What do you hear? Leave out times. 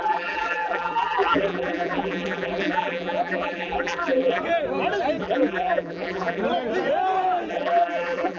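A crowd of many voices talking and calling out at once, a continuous dense chatter with no single voice standing out.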